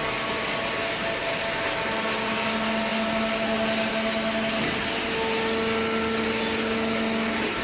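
Hydraulic paper baler running: a steady machine drone with several held hum tones from the motor and pump. A stronger hum comes in about one and a half seconds in and drops out just before the end.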